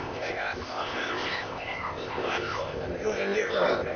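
Crowd chatter: many people talking at once, with a nearer voice standing out toward the end.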